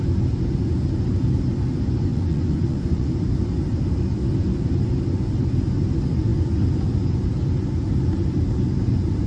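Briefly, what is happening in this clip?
Steady rumble of a Boeing 767's cabin noise from engines and airflow on final approach with the flaps extended, heard from a window seat over the wing.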